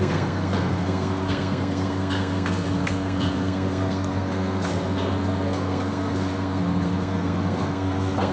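Steady low mechanical hum of kitchen machinery, with scattered light clicks and knocks.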